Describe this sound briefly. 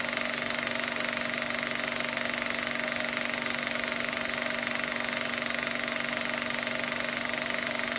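Film projector running: a steady mechanical clatter with a constant hum and hiss.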